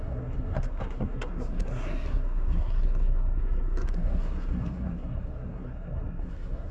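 Volvo FH460 truck's 13-litre six-cylinder diesel running at low revs as heard inside the cab, a steady low rumble that swells a little about two and a half to three and a half seconds in. A few faint clicks are heard about half a second in.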